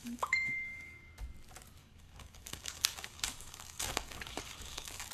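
Clear plastic bag crinkling as it is handled, with many small irregular crackles. Just before half a second in there is a sharp knock, followed by a thin high tone lasting about a second.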